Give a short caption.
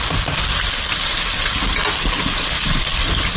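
Meat sizzling in a tabletop electric grill pot, a steady frying hiss, with a few light clicks over it.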